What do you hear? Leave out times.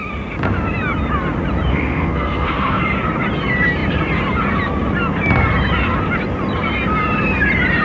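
A flock of birds calling over one another, many short calls at once, over a steady rushing background noise.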